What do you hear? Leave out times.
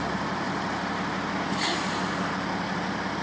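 Heavy truck diesel engines idling steadily with highway traffic going by.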